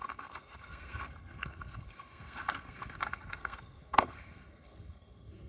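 Cardboard candle box and plastic wrapping rustling as they are handled and opened, with a few sharp clicks, the loudest about four seconds in, over a low rumble of wind on the microphone.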